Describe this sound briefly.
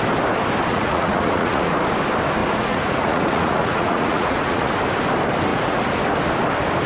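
A very long string of red paper firecrackers going off in unbroken rapid succession, the bangs so close together that they merge into one steady, loud crackle.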